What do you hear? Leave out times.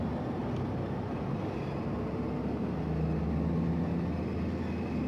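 Interior noise of a New Flyer XN60 articulated bus under way: its Cummins Westport ISL G natural-gas engine and road noise running steadily.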